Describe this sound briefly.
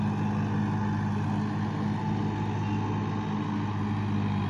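Sonalika DI-50 RX tractor's diesel engine running steadily as it drives through a flooded paddy field, with water churning and splashing around its wheels and rear implement.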